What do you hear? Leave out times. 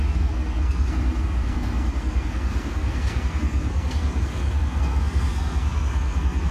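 GE U40 diesel-electric locomotive pulling a passenger train out of the station and passing close by: a steady low engine rumble that grows a little louder.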